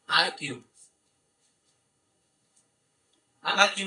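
A man's voice speaking briefly at the start, then a pause of near silence, and speech again near the end.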